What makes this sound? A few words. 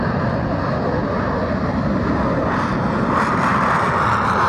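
jet engine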